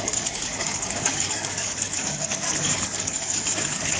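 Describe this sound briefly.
Automatic packing-line machinery running: a steady low hum.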